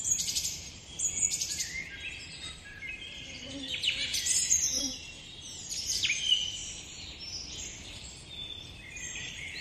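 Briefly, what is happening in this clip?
Birds singing and chirping in repeated bursts of high whistled phrases, with short pauses between bouts, over a faint steady outdoor hiss.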